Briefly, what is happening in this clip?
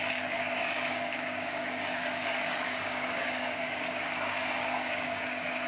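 Potato and round gourd curry sizzling in oil in a non-stick pan as it is stirred with a spatula, over a steady machine hum.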